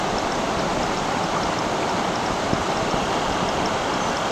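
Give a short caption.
Floodwater rushing steadily across a flooded dirt road, fast muddy water spilling over in a continuous torrent.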